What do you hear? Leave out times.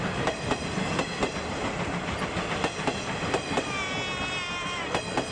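Double-headed steam locomotives, C11 and C12 tank engines, passing close with their coaches.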